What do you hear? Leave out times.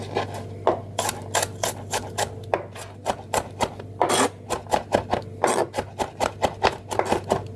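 Chef's knife chopping on a plastic cutting board.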